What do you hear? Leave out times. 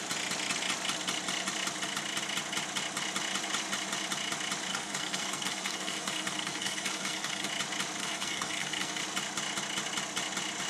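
1970 Vespa Sprint Veloce's single-cylinder two-stroke engine idling steadily.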